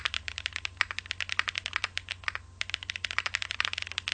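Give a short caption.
Continuous fast typing on a Graystudio Space 80 Apollo mechanical keyboard with lubed Holy Boba tactile switches, an FR4 plate and GMK keycaps: a dense stream of keystroke clacks with a few brief pauses.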